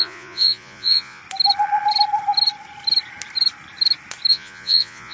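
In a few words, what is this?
cricket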